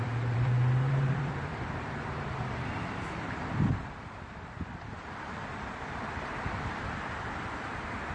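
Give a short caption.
Highway traffic going by in a steady rush of tyres and engines.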